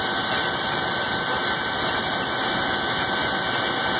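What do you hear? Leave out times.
Metal lathe running at steady speed with a thin constant whine, while a boring tool cuts inside the neck of a spinning brass .280 Ackley rifle case.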